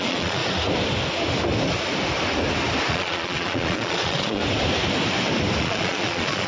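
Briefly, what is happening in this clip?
Wind buffeting the microphone over open floodwater, a gusty rushing noise with low thumps.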